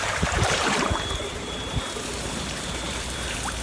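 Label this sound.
floodwater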